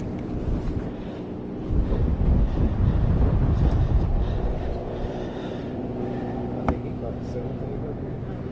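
A low rumble of wind on the microphone for about three seconds, over a steady low hum that runs throughout, with one sharp click later on.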